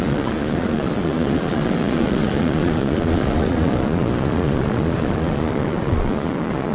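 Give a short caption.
Ocean surf washing up the beach, a steady rushing noise mixed with wind on the microphone.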